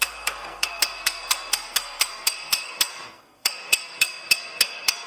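Hammer driving a steel drift against the steering-stem nut on the frame head of a Suzuki GSX1000 to knock it loose. A steady run of ringing metal-on-metal blows, about three or four a second, with a short break about three and a half seconds in.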